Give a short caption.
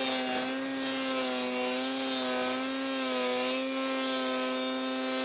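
Snowmobile engine running at high, steady revs with small wavers as the throttle is worked through deep powder.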